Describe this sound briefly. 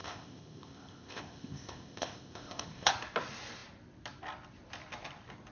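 Scissors snipping at plastic toy packaging, with the plastic being handled: scattered small clicks and snips.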